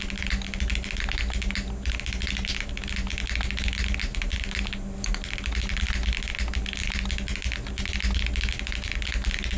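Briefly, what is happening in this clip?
Steady typing on a jris65 65% mechanical keyboard fitted with Gateron Ink Black linear switches and Poron plate foam: a dense, continuous run of keystroke clacks.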